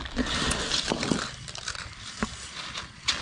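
Plastic bag crinkling, with scattered small clicks and rattles and one sharp click about a second in, as a wire-mesh prawn pot is handled.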